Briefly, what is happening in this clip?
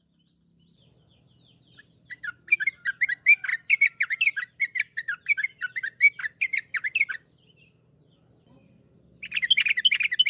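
Yellow-vented bulbul singing in bursts.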